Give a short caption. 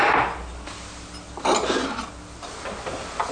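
Ceramic bowls clinking and knocking against each other and the metal drawer as they are lifted out of a pull-out kitchen drawer.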